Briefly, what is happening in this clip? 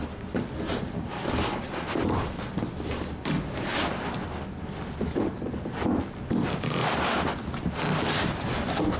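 Foam packing and cardboard box being handled: irregular rustling, scraping and knocks as foam-packed parts are lifted out of a shipping box.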